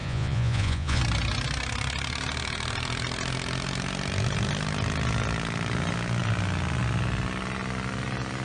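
A vehicle engine running, its pitch rising and falling, with a rough, noisy layer that starts abruptly about half a second in and cuts off sharply near the end.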